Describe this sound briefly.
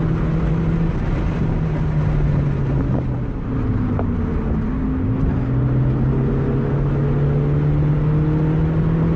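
Car engine running hard on a race track lap.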